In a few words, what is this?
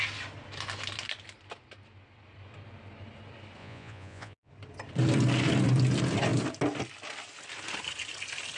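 running tap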